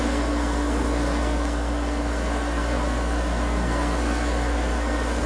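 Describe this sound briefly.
Steady low workshop hum with scattered light clicks and taps as glue is spread by hand over hardboard sheets for laminating.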